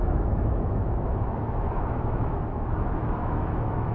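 Motorcycle on the move: steady wind noise rushing over the microphone, with the even drone of a Yamaha YBR 125G's single-cylinder four-stroke engine underneath.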